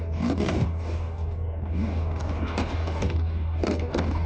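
Irregular scrapes and knocks of gear being handled on a plastic kayak deck, with a sharper knock about four seconds in, over a steady low rumble.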